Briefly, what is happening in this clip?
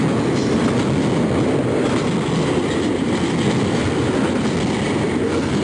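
Double-stack intermodal container train's well cars rolling past close by: a loud, steady noise of steel wheels running on rail, with no horn.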